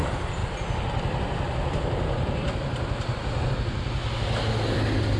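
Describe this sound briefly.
Motorcycle engine running while riding at speed, with wind and road noise.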